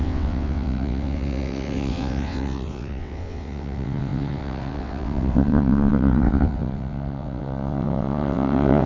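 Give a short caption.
Cars passing on a city street, their engines running.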